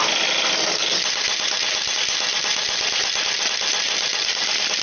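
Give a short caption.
Mechanical power hammer pounding a red-hot iron bar with rapid, even blows, drawing it down to a taper.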